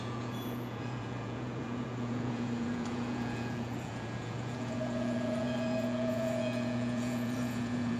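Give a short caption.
R160 subway train coming to a stand at the platform, its equipment giving a steady low hum.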